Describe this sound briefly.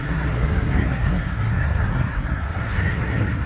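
A motor vehicle running steadily, with a constant low drone and road noise.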